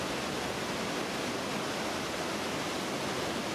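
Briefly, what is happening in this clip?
The Aare river's white water rushing through a narrow rock gorge and pouring over boulders.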